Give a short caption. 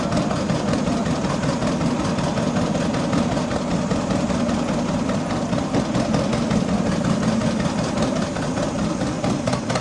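Vintage John Deere tractor's two-cylinder engine running slowly with an even, rapid pulsing beat.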